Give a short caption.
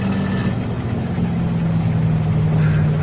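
Payphone ringing.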